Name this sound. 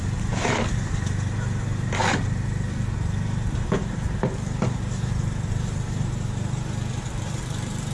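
snow shovel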